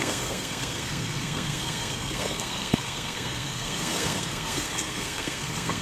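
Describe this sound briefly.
An Esbit solid-fuel tablet burning in a small stove under a pot of water: a quiet, steady hiss with a few short clicks scattered through.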